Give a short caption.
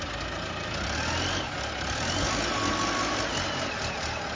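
Engine of a self-loading concrete mixer truck running as the machine manoeuvres.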